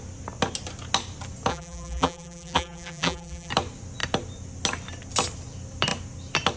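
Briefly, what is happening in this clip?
Hand hammer striking a concrete curbstone again and again, chipping it down.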